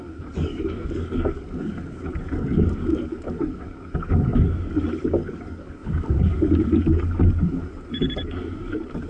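Wind buffeting the microphone in irregular low gusts aboard a small boat at sea, with the wash of water around the hull.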